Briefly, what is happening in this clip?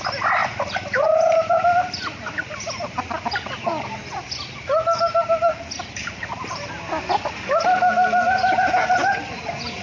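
A flock of young chickens calling while feeding.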